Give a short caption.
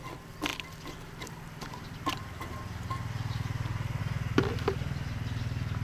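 A steel spatula scrapes and knocks against a large wok while stirring sliced bamboo shoots, over a steady low rumble.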